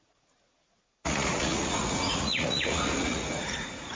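Outdoor field-recording ambience of a mangrove river, played through a video call: a steady rushing noise that cuts in about a second in, with two quick falling chirps near the middle.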